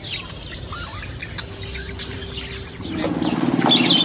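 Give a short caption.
Flock of caged budgerigars chirping, many short overlapping chirps.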